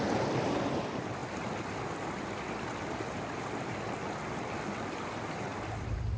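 Stream water rushing over rocks in a steady flow, a little louder at first and easing slightly about one and a half seconds in. A low hum comes in near the end.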